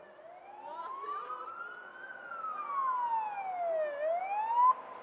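Fire engine's siren wailing in slow rising and falling sweeps as the truck approaches, growing louder. It cuts off suddenly about four and a half seconds in, leaving the steady noise of the oncoming vehicle.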